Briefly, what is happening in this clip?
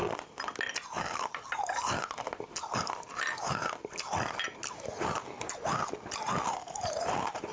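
Tiny hard candy beads being crunched and chewed in the mouth, close on a clip-on microphone: a dense, continuous run of crisp cracks.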